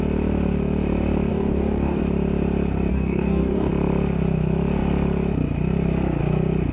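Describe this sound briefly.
Dirt bike engine running under way, its pitch rising and falling as the throttle opens and closes, with several brief dips.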